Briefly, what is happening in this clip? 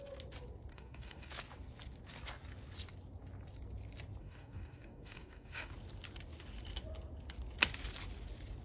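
Withered vines being cut and pulled from a trellis: dry stems and leaves rustling and tearing, with scattered sharp snips of hand pruning shears.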